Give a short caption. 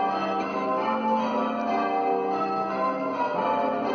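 A peal of church tower bells rung in changes by hand-pulled ropes: a continuous run of overlapping bell strikes, each ringing on as the next one sounds.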